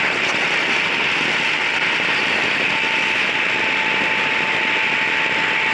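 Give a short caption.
Gas-powered racing kart engine heard from on board.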